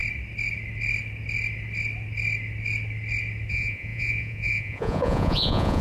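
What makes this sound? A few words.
cricket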